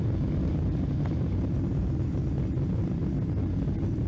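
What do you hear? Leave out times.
Boeing 777-200ER's jet engines spooling up to takeoff power, heard inside the passenger cabin.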